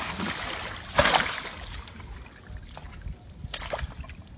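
Hands scrabbling in the wet sand and mud of a fish burrow, with grass rustling. There is a short, sharp splash-like burst about a second in, then quieter scraping.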